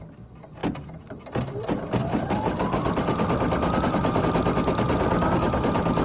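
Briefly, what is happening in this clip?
Brother PE800 embroidery machine resuming its stitching: a few separate clicks.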